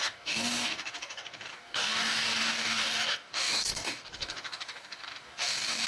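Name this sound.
toy robot motor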